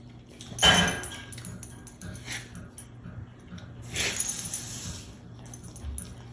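A Doberman puppy noses and mouths a lemon on a rug, with light metallic clinks from its collar tags. Two louder short noisy bursts, about a second in and again past four seconds, stand out from a few fainter ones.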